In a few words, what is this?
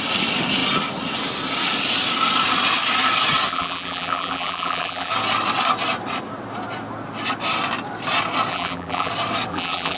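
ice auger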